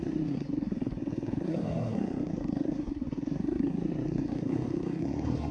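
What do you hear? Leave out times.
Yamaha WR450F single-cylinder four-stroke enduro engine being ridden. Its note rises and falls continually with the throttle.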